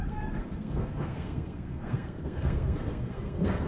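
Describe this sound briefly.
Passenger railway carriage running along the track, heard from inside: a steady low rumble of the wheels on the rails, with clicks over the rail joints and short squeaks now and then.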